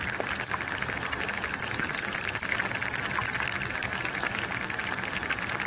Elgar Rd S, Reading, UK - lagoa dos Mansos
hidrophone recording at Lagoa dos Mansos
June 2018